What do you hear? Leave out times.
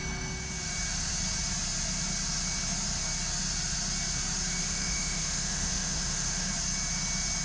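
A corded power tool spinning a scrub brush against cloth seat upholstery.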